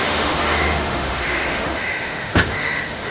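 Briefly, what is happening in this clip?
Crows cawing over and over above a steady hum of street traffic.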